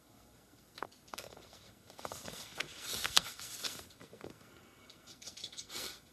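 Rustling and crackling of a large printed paper map sheet being picked up and handled, with a few sharp taps. The loudest crackle comes about three seconds in, and a shorter rustle follows near the end.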